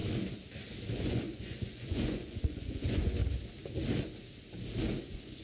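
A mass of inflated party balloons rubbing and bumping against one another and against the microphone, giving an irregular jumble of low thuds and hiss.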